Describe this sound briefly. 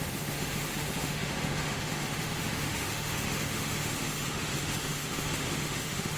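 Band sawmill running steadily, its engine drone under the hiss of the band blade sawing through a log lengthwise.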